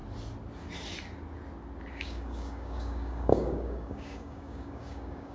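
A platform high-heeled shoe pressing down on a small plastic cap on a tiled floor, with faint scattered clicks and scrapes and one sharper knock about three and a half seconds in. A steady low hum runs underneath.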